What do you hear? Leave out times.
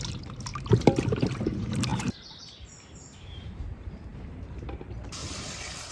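Hands swishing green plums in a metal basin of water and dropping them into a metal colander, with splashes and sharp knocks against the metal.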